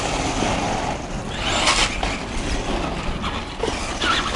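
Radio-controlled monster trucks driving across asphalt: motor and tyre noise, with a louder surge about two seconds in.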